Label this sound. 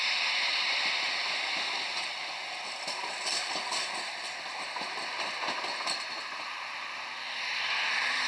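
tram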